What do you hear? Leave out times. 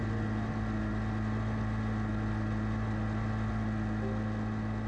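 Johnson outboard motor running at speed, driving a small boat through the water.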